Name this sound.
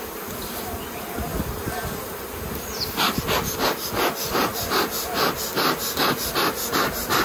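bee smoker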